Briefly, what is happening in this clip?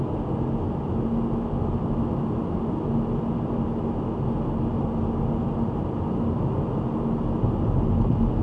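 Road and engine noise inside a moving car, picked up by a windscreen-mounted dash cam's microphone.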